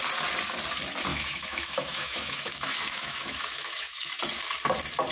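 Beef sizzling as it dry-fries in a pot, with a steady hiss. It is stirred, with a few sharp clicks in the second half.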